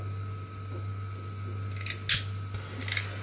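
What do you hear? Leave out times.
BST-100 butane pen-type gas soldering iron: gas hissing out of the tip, several sharp clicks as it is being lit.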